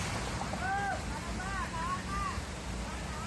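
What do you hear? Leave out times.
Scania coach's diesel engine running low and steady as the bus moves slowly in to the kerb.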